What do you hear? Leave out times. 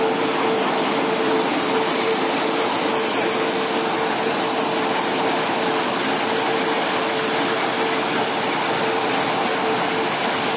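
Mil Mi-24 Hind helicopter's turboshaft engines running up.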